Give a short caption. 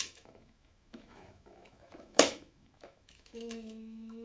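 Small plastic toy cars rattling and clattering as a plastic shape-sorter bucket is tipped over and they pour out onto a rug.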